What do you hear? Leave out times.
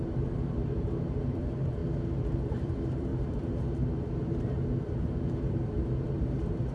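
ATR 72-600's Pratt & Whitney PW127M turboprop engines and propellers at taxi power, heard inside the cabin as a steady drone with several steady tones.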